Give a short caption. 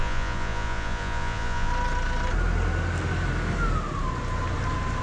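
Tractor engine running with a steady high whine that rises in pitch and falls back again several times as the engine is revved, working the rear linkage to pick up and load a wrapped silage bale. A few sharp clunks of metal knock through it.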